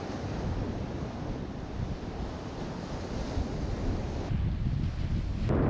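Surf washing on a stony beach with wind buffeting the microphone; the wash thins briefly about four and a half seconds in, and a low wind rumble grows stronger near the end.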